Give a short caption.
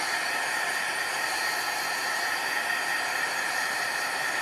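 Handheld craft heat tool running steadily, blowing hot air over wet watercolour paper to dry it. Its fan gives a constant hiss with a steady high whine.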